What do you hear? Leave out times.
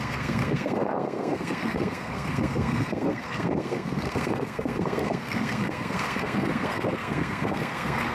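Shantui DH17C2 bulldozer's diesel engine running loud and steady.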